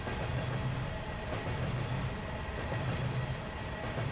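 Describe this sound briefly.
Empty BNSF coal hopper cars of a unit coal train rolling past in a steady rumble.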